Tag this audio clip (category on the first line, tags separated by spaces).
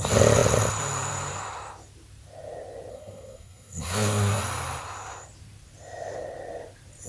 Sound effects > Human sounds and actions
nasal snoring rest male nap man snore bedroom sleeping sleep night